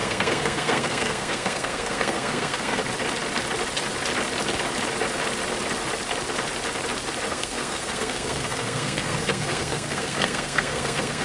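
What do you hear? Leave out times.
Steady rain on a window pane, an even wash of sound with many small sharp drop ticks scattered through it.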